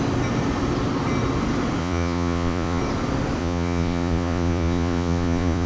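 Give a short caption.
Metra commuter train with an F40PHM-2 diesel locomotive standing at the platform, giving a loud, steady rumble and hum.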